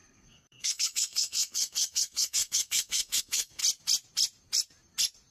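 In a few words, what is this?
bulbul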